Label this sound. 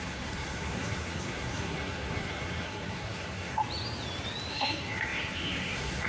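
rain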